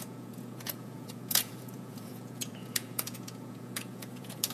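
Scattered light clicks and taps of small plastic and metal parts being handled, a few of them sharper, over a steady low hum.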